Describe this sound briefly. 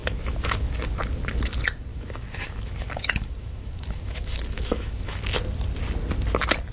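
A person chewing a mouthful of hot dog topped with mac and cheese, close to the microphone.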